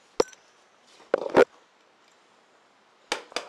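A few knocks and metallic clinks of objects being handled, with a louder clatter about one and a half seconds in. Near the end a rapid, even run of sharp ticking clicks starts, about five or six a second.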